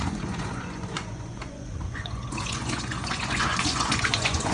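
Kitchen tap running into a sink, with water splashing over hands and food being rinsed under the stream. The splashing thins out briefly about one and a half seconds in, then picks up again.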